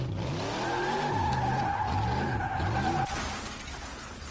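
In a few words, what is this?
car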